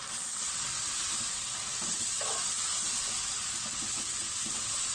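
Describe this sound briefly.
Beef pieces with spice mix and salt sizzling in hot oil in a pot, stirred with a silicone spatula.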